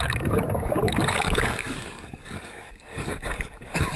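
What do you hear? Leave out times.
Water rushing and bubbling around a body-mounted GoPro just after a cliff diver plunges into a lake.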